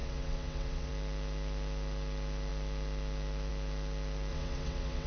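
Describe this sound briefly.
Steady electrical mains hum: a strong low drone with a stack of steady higher tones above it, picked up by the recording chain.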